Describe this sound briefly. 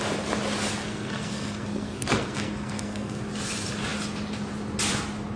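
Clear plastic zip-lock bag crinkling and cotton lawn fabric rustling as a folded suit is slid out of the bag and laid flat, with a few sharp handling clicks, about four of them spread through. A steady low hum runs underneath.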